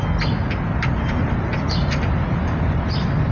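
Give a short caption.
Backyard hens pottering in their coop: faint low clucking and scattered light taps.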